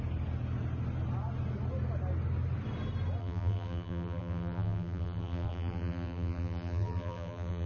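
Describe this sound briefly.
Busy roadside traffic noise: an engine idling with a steady low hum, vehicle horns honking, and indistinct voices of people standing around.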